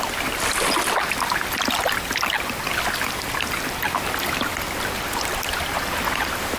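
Water splashing, with many small irregular splashes and drips over a steady lapping.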